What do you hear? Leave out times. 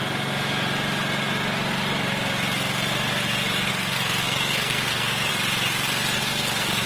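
Stand-on leaf blower's engine idling.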